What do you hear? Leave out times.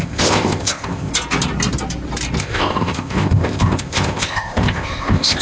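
Pigs being handled off a livestock truck: many short knocks and clatter, as of hooves and gates on metal, over a steady low rumble.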